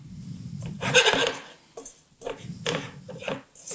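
Wooden spoon stirring and scraping sugar-coated almonds around a pan, the sugar coating gone crumbly as the candied almonds near the end of cooking. Irregular rasping strokes, the loudest about a second in.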